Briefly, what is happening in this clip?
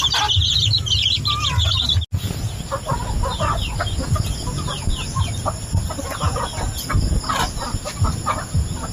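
Young chicks peeping in a dense chorus, mixed with some clucking.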